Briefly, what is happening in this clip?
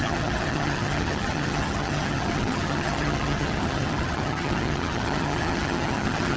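Steady rushing noise of wind buffeting the microphone and surf on a rocky shore.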